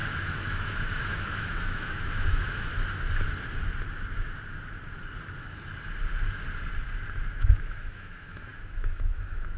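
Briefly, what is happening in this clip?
Wind rush and low rumble on a helmet-mounted camera during a fast downhill mountain-bike run, with the bike's irregular thumps and rattles over rough dirt trail.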